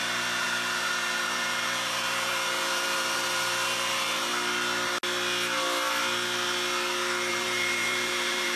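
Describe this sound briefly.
Steady electric hum of the hydraulic power unit driving a guillotine crimping tool as it slowly squeezes a steel pipe flat, with three faint clicks spread through.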